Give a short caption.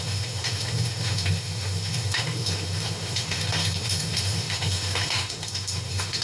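Wood fire crackling in a fireplace: irregular sharp pops and snaps scattered throughout.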